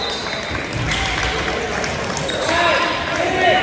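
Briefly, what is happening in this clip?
Volleyball rally in a gym hall: ball hits and players' and spectators' shouts and cheers echo.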